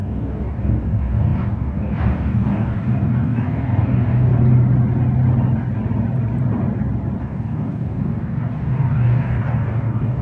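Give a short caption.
Steady low background rumble with a hum, slowly rising and falling in level.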